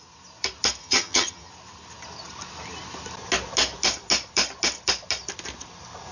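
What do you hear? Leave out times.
Hammer striking a chisel as it chops a mortise into a clamped hardwood block.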